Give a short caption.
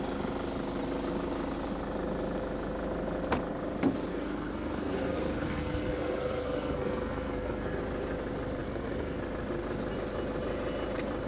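Nissan Caravan van's engine idling steadily.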